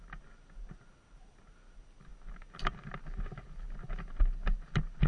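Wind buffeting the microphone of a helmet-mounted action camera on a lacrosse player, a steady low rumble. From about three seconds in comes a run of sharp knocks and clatter.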